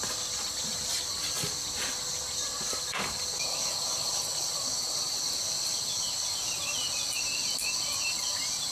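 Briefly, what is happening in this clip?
Steady high trilling chorus of insects. A few sharp knocks cut through it.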